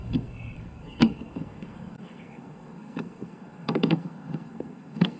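Small hand pliers tightening a nut on a T-bolt in a kayak's gear track: a handful of separate sharp clicks as the jaws grip and turn the nut, which is only being snugged up firm.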